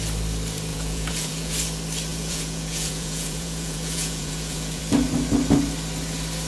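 Sliced carrots, celery and onion sizzling in olive oil in an enameled Dutch oven, stirred with a silicone spatula that scrapes and pushes the vegetables around the pot.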